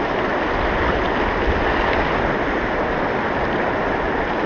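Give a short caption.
Fast mountain river rushing over rocks through whitewater riffles, a steady loud rush of water.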